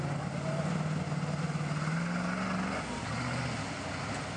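Old Ford 4x4 pickup's engine pulling through a mud pit: it climbs in pitch between about one and a half and two and a half seconds in, then drops back to a lower, steadier note.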